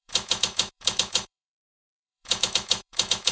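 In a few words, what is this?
typewriter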